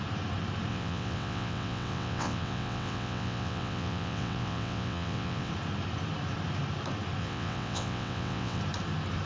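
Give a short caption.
Steady fan-like hiss of room noise, with a few faint sharp clicks of a small hand tool working on a laptop motherboard.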